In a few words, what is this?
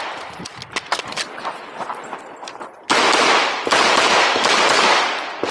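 pistol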